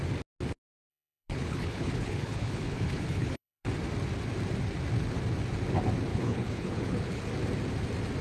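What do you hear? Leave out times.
Heavy rain beating on a moving car, heard from inside the cabin as a steady, dense noise.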